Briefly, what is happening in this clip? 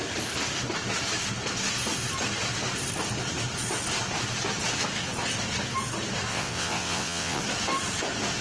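Passenger train coach in motion, heard from an open doorway: a steady rumble and clatter of wheels running over the track.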